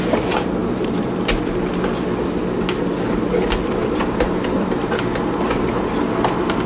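Scattered light clicks and taps of a plastic laptop case being handled, over a steady low hum.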